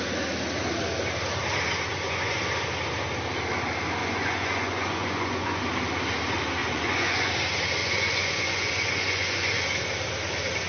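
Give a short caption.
Tractor-driven corn sheller running at full speed while cobs are fed in and kernels are blown out through its spout: a steady, loud mechanical noise with a low hum underneath.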